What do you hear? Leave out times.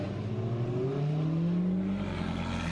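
Supercar engines running and revving on a street as cars drive past.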